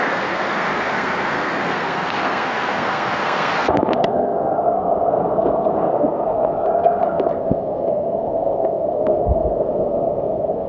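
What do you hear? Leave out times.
River water heard through a camera held underwater.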